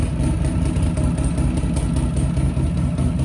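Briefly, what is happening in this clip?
2009 Harley-Davidson XR1200's air-cooled V-twin idling steadily through its heat-wrapped exhaust headers, on its first run after reassembly.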